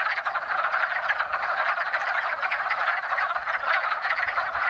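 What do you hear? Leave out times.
Breeding chorus of many male wood frogs calling at once, a dense, unbroken mass of overlapping calls.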